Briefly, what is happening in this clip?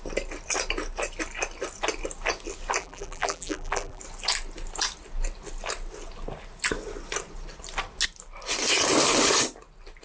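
Eating sounds.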